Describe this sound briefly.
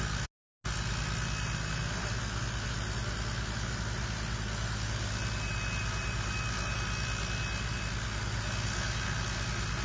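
1979 Fiat 640 tractor's four-cylinder diesel engine running steadily under load, driving a wheat thresher, with faint thin whines from the machinery above the engine note.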